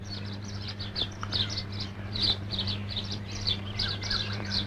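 Birds chirping faintly: a run of short high chirps, several a second, with a few lower notes mixed in, over a steady low hum.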